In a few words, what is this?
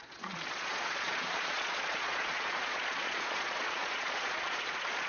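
applause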